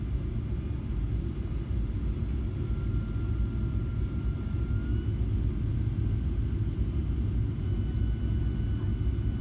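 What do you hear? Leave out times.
Boeing 737-800 cabin noise on final approach: a steady low roar of the CFM56-7B turbofans and rushing air, heard from a seat ahead of the wing.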